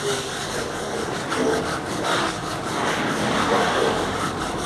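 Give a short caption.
Waterproof sandpaper rubbed by hand back and forth over the wet, painted steel of a refrigerator door: a steady scrubbing noise that swells and dips with the strokes. The sanding takes down old paint and rust blisters until the surface is smooth.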